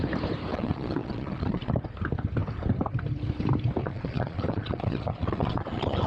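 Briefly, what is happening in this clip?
KTM 1290 Super Adventure S being ridden, its 1301 cc V-twin heard on board with uneven engine pulses under road and wind noise.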